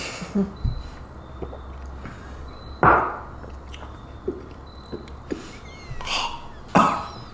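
A man clearing his throat and coughing after swallowing beer the wrong way, with two sharp knocks on a table, about three and seven seconds in, the first the loudest, as glasses are set down.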